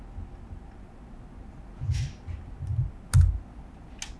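A few scattered keystrokes on a computer keyboard, dull thumps and sharp clicks, falling between about one and a half and four seconds in.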